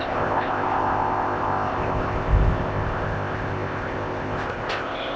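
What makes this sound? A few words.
jet airliner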